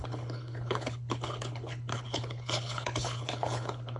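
Small cardboard box being opened by hand: irregular rustling and scraping of the carton and its flaps, with scattered small clicks.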